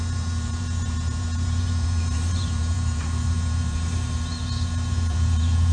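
Steady low electrical hum, like mains hum, with a couple of faint high chirps. It cuts off suddenly just before the end.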